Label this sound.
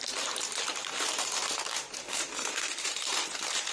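plastic wrap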